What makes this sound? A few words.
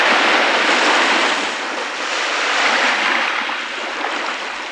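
ocean waves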